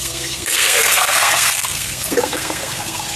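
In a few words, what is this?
water splashing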